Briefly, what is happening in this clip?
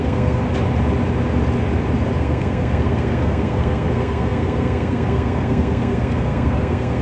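Horizontal directional drilling rig's diesel engine running with a steady, even drone.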